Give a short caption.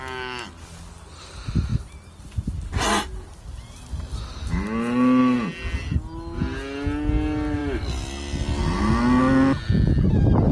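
Beef cows in a herd mooing again and again, long drawn-out moos that overlap.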